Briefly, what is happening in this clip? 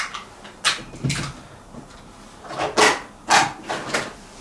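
Ouija board planchette sliding and knocking over the board in a run of short scrapes.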